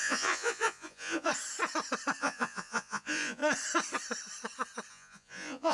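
A person laughing heartily: a long run of short ha-ha bursts, each rising and falling in pitch, with a couple of brief pauses for breath.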